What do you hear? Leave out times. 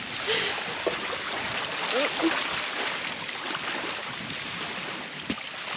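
Small waves washing steadily onto a sandy beach, broken by a few short sharp knocks.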